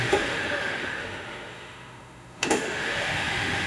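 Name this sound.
lathe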